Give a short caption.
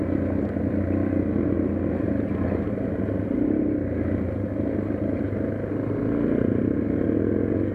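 Yamaha TW200's single-cylinder four-stroke engine running under way on a dirt trail, recorded from the motorcycle itself.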